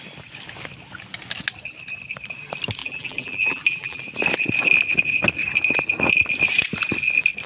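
Dry branches and twigs rustling and crackling as a leather falconry glove pushes through dense scrub, over a steady high-pitched ringing drone that grows louder about halfway through.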